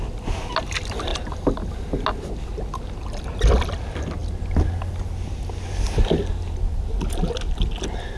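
Water sloshing against a plastic sit-on-top kayak's hull while a hooked smallmouth bass is worked at its side, over a steady low rumble. Scattered small knocks and clicks, with one heavier thump about three and a half seconds in.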